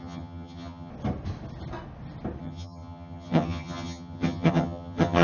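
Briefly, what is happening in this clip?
Irregular metallic clinks, taps and scrapes of a screwdriver and the sheet-metal broiler parts inside a gas oven's cavity as the broiler is unscrewed, coming in small clusters.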